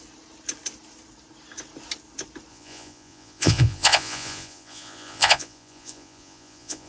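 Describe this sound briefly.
Clicks of a Mercedes C200 W205's cabin controls as the ambient lighting colour is stepped through: scattered soft ticks.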